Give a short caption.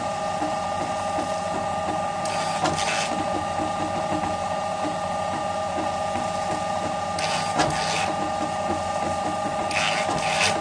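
Pellet-extruder 3D printer built on modified Prusa MK4 mechanics printing the first layer, its stepper motors whining steadily with several brief louder rasps as the head moves.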